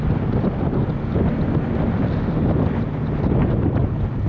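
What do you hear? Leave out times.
ATV engine running steadily while riding a dirt trail, with wind buffeting the microphone and frequent small jolts and rattles from the rough ground.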